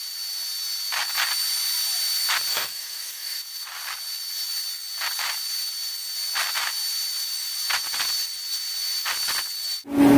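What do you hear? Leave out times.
Angle grinder grinding a hardened steel tap clamped in a vise, shaping the tap into a lathe threading tool.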